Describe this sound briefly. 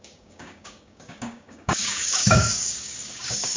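Groceries being handled and put away, with rustling and knocks.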